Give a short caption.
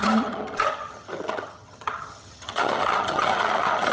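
Plastic plunger-driven toy car spinner.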